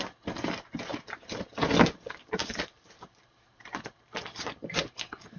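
A plastic bag rustling and crinkling in quick, irregular bursts as it is handled, loudest about one and a half seconds in, with a short pause just past the middle.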